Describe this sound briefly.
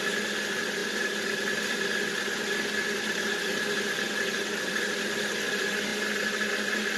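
Countertop blender motor running at a steady high speed, blending a thick orange-peel mixture.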